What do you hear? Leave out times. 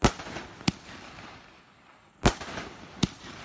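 An 88-shot firework cake with 50 mm tubes firing.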